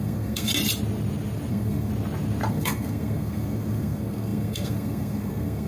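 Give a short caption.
Three light clinks of stainless-steel dishes.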